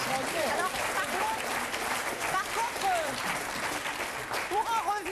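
Studio audience applauding, with laughter and voices over it.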